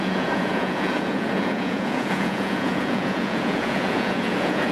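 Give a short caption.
Freight cars of a mixed freight train (hopper and tank cars) rolling past at speed, steel wheels clattering over the rail joints.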